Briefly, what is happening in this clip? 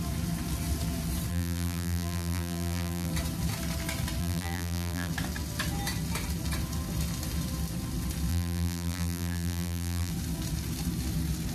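Kobe beef sizzling on a steel teppanyaki griddle, a steady frying hiss.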